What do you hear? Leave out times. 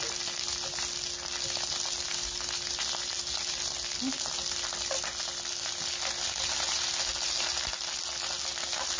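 Bite-size pieces of atsuage (thick deep-fried tofu) sizzling in hot scallion oil in a non-stick frying pan, with fine crackling as more pieces are laid in.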